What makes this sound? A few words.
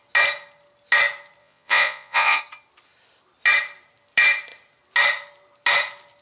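hammer and anvil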